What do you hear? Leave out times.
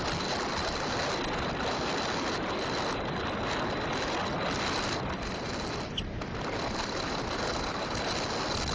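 Wind rushing over the microphone of a bicycle-mounted camera on a fast 7% downhill descent: a loud, steady roar of noise that thins briefly a few times.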